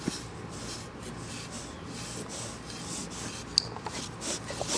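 Scratchy rubbing strokes through a dog's thick, shedding coat, about one or two a second, with a single sharp click about three and a half seconds in.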